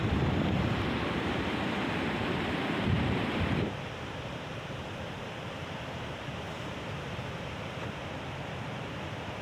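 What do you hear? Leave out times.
Steady rush of water in a rocky mountain stream.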